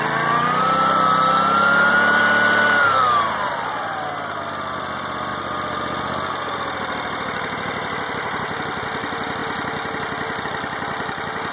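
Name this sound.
engine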